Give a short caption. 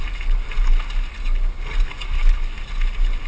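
Mountain bike descending a rough rocky trail: a steady rumble of wind on the helmet-camera microphone, with the bike rattling over the rocks and several sharp knocks as it hits them.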